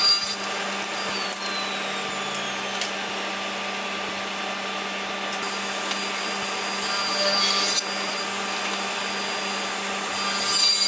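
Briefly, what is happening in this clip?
Table saw running steadily.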